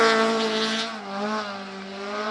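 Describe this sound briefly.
Rally car engines revving hard as several cars slide through a corner one after another, pitch rising and falling with gear changes and throttle lifts, with tyre squeal from the powerslides. The first to pass is a Ford Escort Mk2 rally car.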